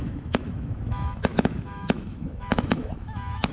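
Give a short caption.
Aerial fireworks display.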